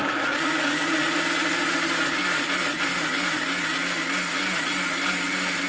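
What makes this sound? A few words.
mixer grinder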